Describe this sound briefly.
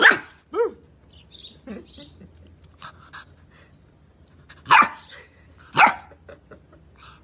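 A dog barking.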